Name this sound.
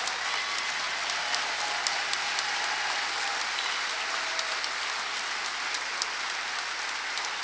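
applause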